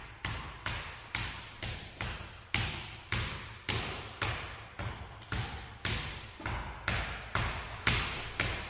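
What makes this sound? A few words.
ball bounce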